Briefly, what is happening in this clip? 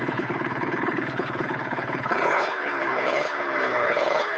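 Kawasaki Ninja RR motorcycle engine running through a custom aftermarket silencer.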